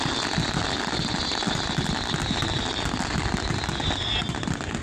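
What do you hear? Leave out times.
Fireworks finale barrage: a dense run of rapid bangs and crackles from many shells bursting at once.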